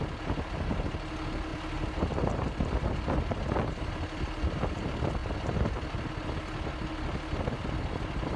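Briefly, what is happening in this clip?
A vehicle engine idling steadily with a constant low hum, heard from inside the cab.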